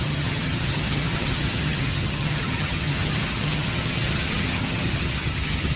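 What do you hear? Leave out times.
Wind blowing on the microphone, with a few low rumbling gusts over a steady, even hiss of outdoor ambience.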